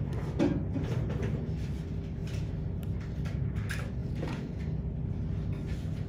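Steady low room hum with faint scattered rubbing and tapping handling noises, the sharpest a light knock about two-thirds of half a second in.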